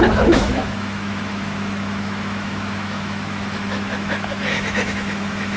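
Breathy, held-back laughter that fades out within the first second, then a steady low hum in a quiet room.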